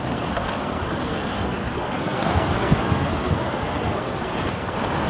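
Small sea waves breaking and washing over shoreline rocks: a steady wash of surf and splashing water.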